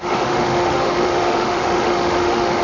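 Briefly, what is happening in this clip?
Wood lathe running steadily with a bowl spinning on it as finish is wiped on. It is heard in three spliced takes.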